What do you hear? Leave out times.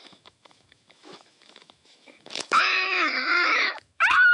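A dog giving two loud, high-pitched drawn-out cries.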